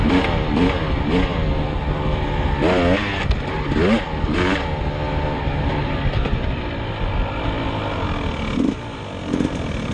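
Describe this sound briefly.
Dirt bike engine revving up and falling off again and again as it is ridden, over a steady rush of noise.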